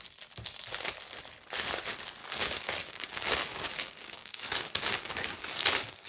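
Clear plastic packaging bag of a cross-stitch kit crinkling on and off as hands handle it and work it open.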